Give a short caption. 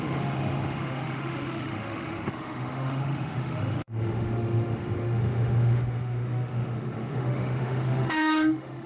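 Steady hum of road vehicle engines at highway speed, with several steady tones held above the drone.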